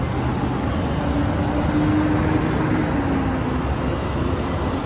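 Steady traffic noise from cars and engines, with a low hum running through it.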